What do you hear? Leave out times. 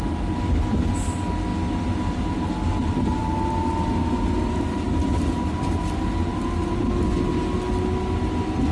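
Passenger train heard from the driver's cab, running with a steady low rumble and a thin steady whine.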